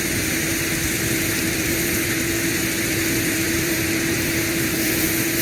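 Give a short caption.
Metal singing bowl ringing with one steady, sustained tone over a background hiss.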